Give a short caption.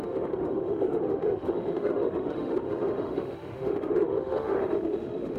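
Airbus A319's twin jet engines running at low taxi thrust as the airliner taxis onto the runway: a steady jet noise with a faint high whine, and some wind on the microphone.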